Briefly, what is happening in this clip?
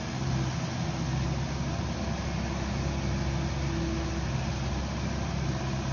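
Small Volvo excavator's diesel engine running steadily as it digs and loads garbage.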